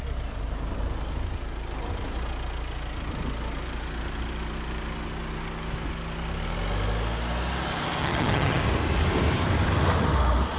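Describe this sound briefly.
VW Amarok's 3.0 V6 diesel engine revving hard under load up a loose rocky slope, rising and falling in surges as the tyres spin and grind on the stones.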